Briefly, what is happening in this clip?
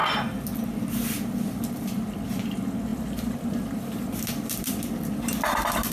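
Glass bowl and dishes clinking against each other a few times, over a steady low hum in the kitchen.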